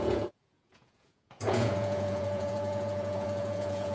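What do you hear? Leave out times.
Vertical milling machine running steadily with an end mill cutting the edge of a metal plate.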